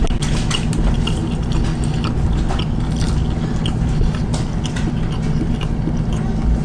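A woman chewing a mouthful of food with her mouth closed, close to the microphone, with small wet clicks throughout. Two louder dull knocks come about half a second in and again around the middle.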